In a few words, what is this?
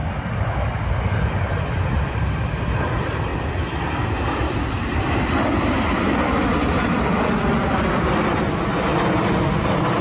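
jet airliner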